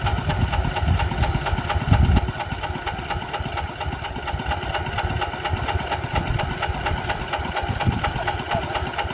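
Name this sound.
engine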